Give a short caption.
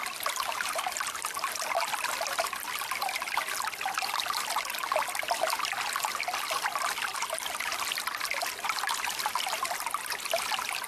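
Shallow stream running over stones: a steady rush of water thick with small splashes and gurgles.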